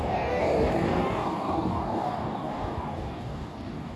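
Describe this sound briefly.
Street traffic.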